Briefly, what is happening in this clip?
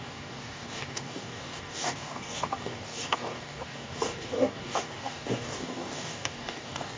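Hand tools clinking and rattling under the hood as a socket on an extension is worked down onto a rear intake manifold bolt.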